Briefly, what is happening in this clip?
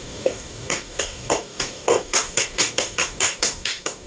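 Hands patting a floured ball of dough between the palms to flatten it into a disc.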